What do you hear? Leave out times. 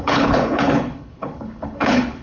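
Hercules table saw's bevel-tilt mechanism being cranked toward 45 degrees: gears grinding and rattling, with several sharp clicks and knocks. The tilt mechanism binds through this range, and the tilt bends the throat plate up.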